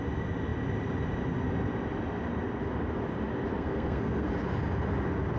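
Train standing at the station platform: a steady, loud noise with a faint high tone held through it.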